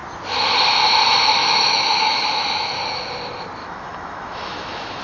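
Deep, slow breathing through the nose, picked up close on the microphone: a long, loud breath starts about half a second in and lasts about three seconds, then a softer breath follows near the end.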